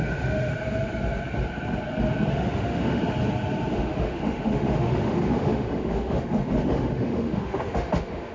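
Sotetsu 11000 series electric train accelerating away along the platform: rumbling wheels on rail under a motor whine that rises in pitch. Two sharp clacks about seven and a half seconds in, then the sound falls away near the end.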